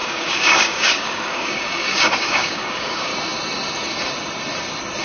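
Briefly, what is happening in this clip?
Hand-held propane torch burning with a steady hiss as its flame heats a brass pump housing.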